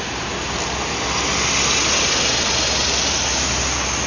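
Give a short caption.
Road traffic going by.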